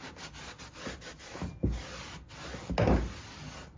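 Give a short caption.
A cloth rubbing paste wax onto a dresser's wooden drawer runners, a steady scrubbing, broken by occasional sharp knocks.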